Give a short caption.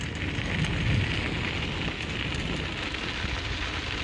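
Steady gravelly rolling noise of a dryland dog rig's wheels running over a dirt trail as a two-dog team pulls it, with uneven low rumbling underneath.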